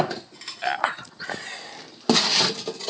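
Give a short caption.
Metal cans and a metal kettle being handled and fitted together: a string of clinks and knocks of tinplate on tinplate.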